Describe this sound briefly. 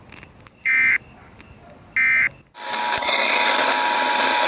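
Emergency Alert System SAME data bursts played through a radio.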